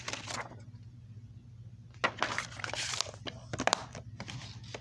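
Plastic DVD case being handled, opened and shut: clusters of clicks and rustles at the start and again from about two to four seconds in, over a faint steady low hum.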